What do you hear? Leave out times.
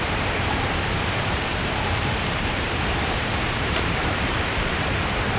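A steady, even rushing hiss with no rhythm, pitch or change in level.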